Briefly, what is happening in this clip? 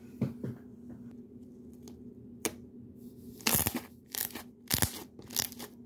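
Yellow slime being poked and squeezed by fingers, trapped air bubbles popping and crackling in quick runs of sharp little pops.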